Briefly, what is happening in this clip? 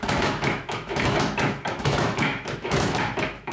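A speed bag punched in fast runs by a gloved boxer, the bag rebounding off its overhead platform in a rapid, continuous stream of thuds and taps.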